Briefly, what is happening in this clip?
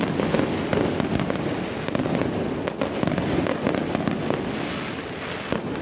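Fireworks display's closing barrage.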